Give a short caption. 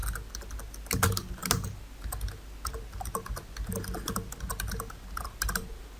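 Typing on a computer keyboard.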